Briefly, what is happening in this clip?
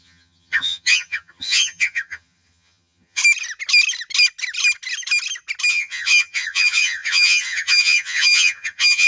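Teetar (francolins) calling.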